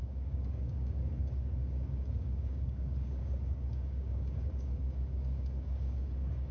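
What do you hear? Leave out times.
Steady low drone of a semi-trailer truck's engine and road noise heard from inside the cab while cruising on the highway.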